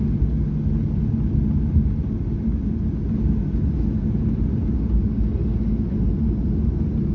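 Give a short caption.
Cabin noise of a Boeing 737-800 taxiing, its CFM56-7B engines at low power: a steady low hum and rumble.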